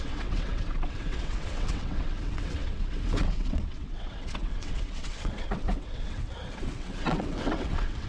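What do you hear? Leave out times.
Wind buffeting the microphone in a steady low rumble, with scattered sharp clicks and rattles throughout.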